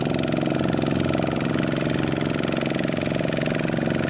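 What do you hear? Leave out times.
Two-wheel walking tractor's single-cylinder diesel engine running steadily while hauling a loaded trailer through mud.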